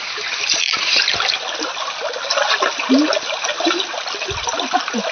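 Shallow rocky stream trickling, with water sloshing as a hand net is dipped and moved through it. A few sharp clicks about half a second in.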